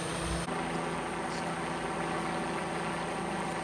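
Steady outdoor background with a low engine hum, as from vehicles running nearby, and a faint steady high tone; the mix shifts abruptly about two-thirds of a second in.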